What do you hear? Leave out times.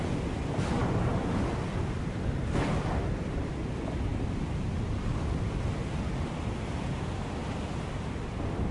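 Steady roar of wind and ocean surf, a stormy-sea soundscape.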